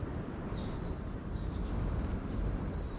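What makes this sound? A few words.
cicadas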